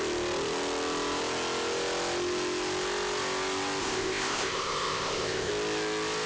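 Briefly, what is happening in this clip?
Bored-and-stroked 427-cubic-inch LS V8 running naturally aspirated on an engine dyno, making wide-open-throttle pulls.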